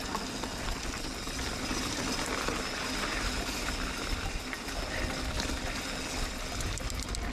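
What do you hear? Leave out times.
Mountain bike riding down a dry, rocky dirt singletrack, heard from the rider's camera: wind rumble on the microphone over steady tyre noise on dirt and stones.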